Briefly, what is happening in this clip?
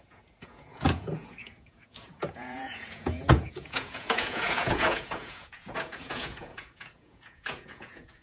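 Door of a wooden toy play kitchen's fridge being swung open and knocked shut.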